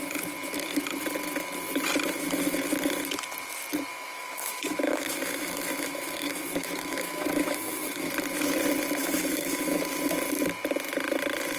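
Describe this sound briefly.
Plastic spatula stirring liquid epoxy resin in a plastic mixing cup, scraping and clicking against the cup's sides, with a few sharp ticks.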